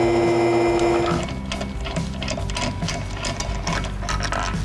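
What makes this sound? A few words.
car lift motor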